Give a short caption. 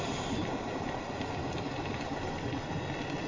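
Underwater noise picked up by a camera: a steady low rumble of moving water with scattered sharp clicks.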